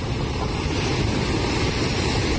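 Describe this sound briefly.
Passenger train running, heard from inside a carriage at the window.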